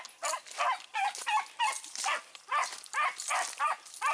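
Hunting beagle baying on a rabbit's scent trail, giving a rapid run of short, pitched cries, about three a second.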